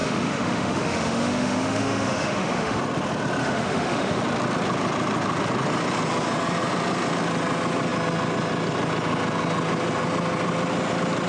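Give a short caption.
Snowmobile engine running under load while towing a loaded log sleigh, its pitch rising and falling several times with the throttle.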